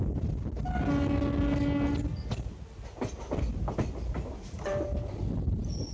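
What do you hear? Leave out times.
Passenger train running, heard from an open coach door.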